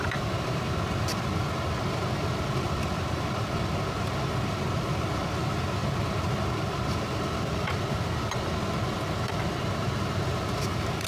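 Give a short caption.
Steady mechanical hum of a running kitchen appliance.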